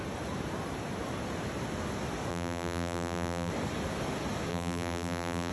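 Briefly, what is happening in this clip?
Ocean surf.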